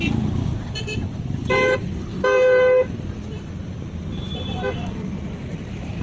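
Vehicle horns honking in queued road traffic: a short blast about two seconds in, then a longer, louder one of about half a second, over a steady low rumble of traffic.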